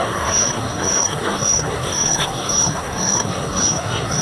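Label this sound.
insect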